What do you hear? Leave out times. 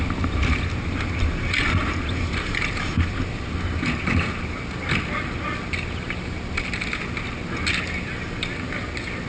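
Low rumble of wind on a helmet-mounted action camera.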